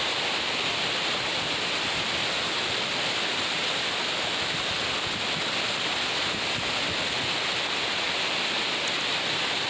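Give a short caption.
Monsoon-swollen waterfall pouring down a rock face.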